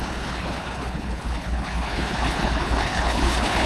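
Surf washing onto a sandy beach, with wind buffeting the microphone as a steady low rumble.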